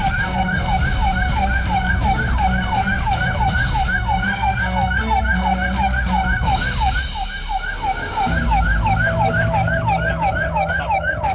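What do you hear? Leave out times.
Police car siren in a fast yelp.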